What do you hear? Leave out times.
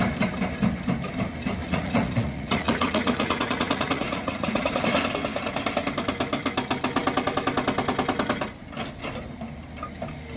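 Hydraulic rock breaker on a JCB tracked excavator hammering into a boulder, a fast, even run of heavy chisel blows.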